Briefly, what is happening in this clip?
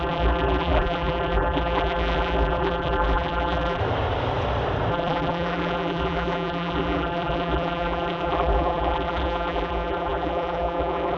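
Boeing 777 twin jet engines during the landing rollout on a wet runway, with thrust reversers deployed.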